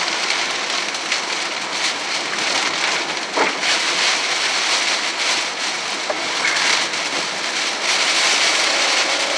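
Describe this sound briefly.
Heavy rain hitting a car's windshield and roof, heard from inside the moving car: a dense, steady hiss that swells and eases.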